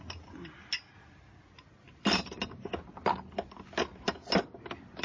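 Silicon bronze castings and steel axle rods clinking and knocking against each other as they are shifted by hand in a wooden crate. A few scattered clinks at first, then a quick run of sharp knocks from about two seconds in until near the end.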